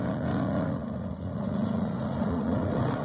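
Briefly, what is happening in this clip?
Off-road race truck's engine at full throttle passing close by.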